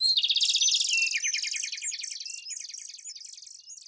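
Birdsong used as a station sound logo: a rapid run of high chirps and trills that starts abruptly and fades out near the end.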